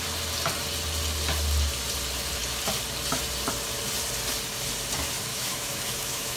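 Steak bites and zucchini noodles sizzling in a skillet of reducing sauce while a utensil stirs them, with a few light clicks and scrapes against the pan.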